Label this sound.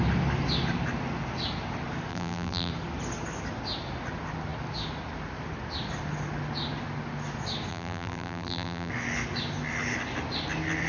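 duck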